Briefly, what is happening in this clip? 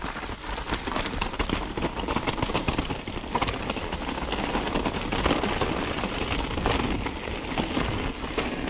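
Mountain bike descending a rocky forest trail at speed: knobbly tyres rolling and crunching over stones and dirt, with the bike rattling and clattering over the bumps. Wind buffets the action-camera microphone with a constant low rumble.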